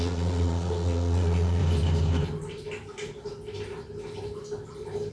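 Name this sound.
water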